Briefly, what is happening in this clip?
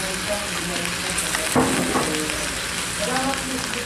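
Chopsuey vegetables sizzling steadily in a Saladmaster stainless-steel electric skillet.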